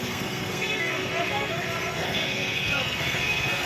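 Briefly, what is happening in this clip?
Street-market din of people's voices and shouts.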